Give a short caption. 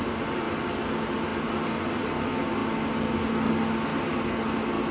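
Steady hum of an elevator car riding between floors, heard from inside the car.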